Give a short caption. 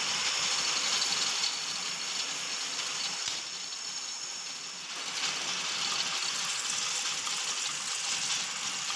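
Automatic lathe running, cutting bush bearings with coolant flooding the tool.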